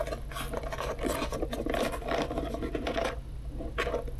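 Fingers pressing tape and tucking thin light wires against the inside of a hat: scattered light scratches and rustles with small sharp taps every second or so.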